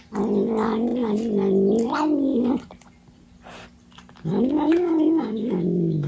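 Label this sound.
cat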